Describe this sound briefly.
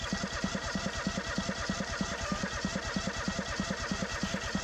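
Kohler Command 27 hp V-twin engine being cranked by its electric starter on its first start after a connecting-rod rebuild.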